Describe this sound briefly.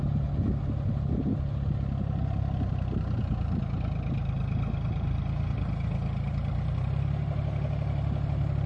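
Farm tractor's diesel engine running steadily as the tractor works a flooded paddy field on metal cage wheels, pulling a tillage implement through the mud.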